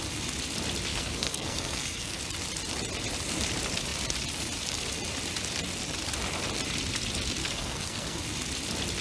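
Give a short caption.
Steady roaring rush of a flame burning, with no clear pitch or rhythm.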